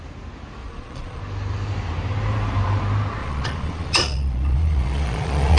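A few sharp metal strikes of a hammer on a punch, staking the front axle nut's collar so the nut cannot work loose. The loudest strike comes about four seconds in, over a low rumble.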